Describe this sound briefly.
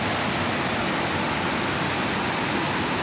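Devkund waterfall pouring over rocks into its pool: a steady, loud rush of falling water.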